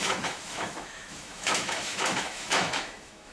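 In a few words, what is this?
mattress thumps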